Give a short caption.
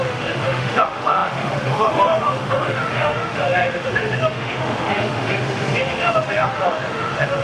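A pack of F1 stock cars running their V8 engines together as they roll round in formation for a restart, with a voice talking over them the whole time.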